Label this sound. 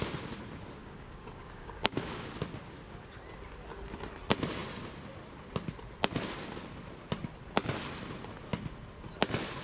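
fireworks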